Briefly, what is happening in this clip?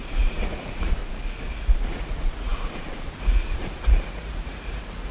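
Low, uneven rumbling of movement and wind on a body-worn camera's microphone, with irregular bumps as a hiker scrambles over rock.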